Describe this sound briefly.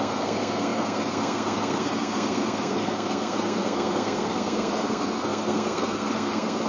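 Mobile rice-milling machine running steadily: its engine and mill drone at a constant pitch, without letting up or changing speed.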